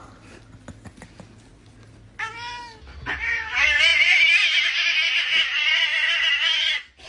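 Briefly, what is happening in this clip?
Domestic cat yowling and meowing.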